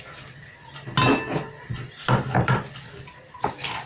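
Kitchen knife chopping sorrel leaves on a wooden cutting board: irregular sharp knocks of the blade on the board. There is one knock about a second in, a quick run of three a little past two seconds, and two softer ones near the end.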